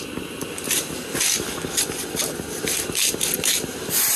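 A seasoning shaker shaken over a soup pot on a camp stove, giving a string of irregular sharp clicks and rattles, over a steady low rumble.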